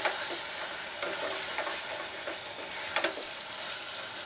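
A thick, nearly dry chicken and potato curry sizzles in a kadai as a spatula stirs it. Short spatula scrapes against the pan come every second or so.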